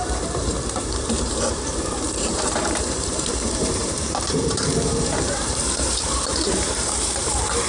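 Steel slotted spoon scraping and clicking against a steel colander and pot as cooked rice is spooned into hot sugar-and-ghee syrup, over a soft sizzle from the pot. The sharp clicks come more often and louder in the second half.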